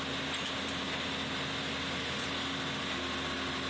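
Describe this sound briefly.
A ZLCONN 22-ton horizontal directional drilling rig running under load: its diesel power unit and hydraulics make a steady drone. A pair of steady tones in it shift a little in pitch several times as the drilling load changes.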